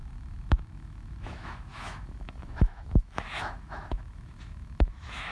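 Handling noise on the recording microphone after the reading ends: several sharp thumps and knocks, the two loudest close together about three seconds in, with short soft rustles between them.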